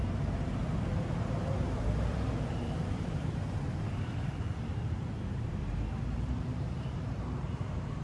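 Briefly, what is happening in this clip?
Busy road traffic: the steady engine and tyre noise of cars and buses passing, with brief high squeaks now and then.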